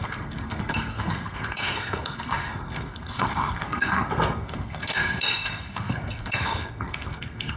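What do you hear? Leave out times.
Small dogs eating from bowls in a raised wooden feeder: irregular clinks and scrapes of the bowls as they lick and chew.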